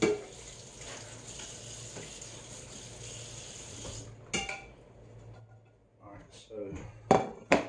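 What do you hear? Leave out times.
Kitchen clatter: several sharp clinks and knocks of dishes and utensils.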